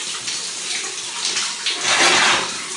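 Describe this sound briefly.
Shower water running and splashing over a person's body, the splashing rising and falling as he moves under the spray.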